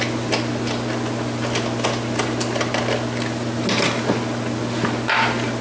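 Light, irregular clicks and taps of small plastic and metal parts being handled on a drone's body, with a sharper clack about five seconds in. A faint steady low hum runs underneath.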